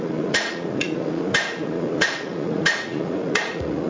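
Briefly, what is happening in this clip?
Hand hammer striking a hot rebar blade on a Cavalry anvil.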